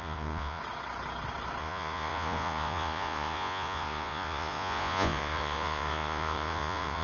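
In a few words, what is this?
truck engine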